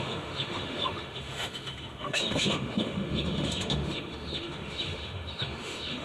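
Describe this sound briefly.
Small birds chirping rapidly and continuously.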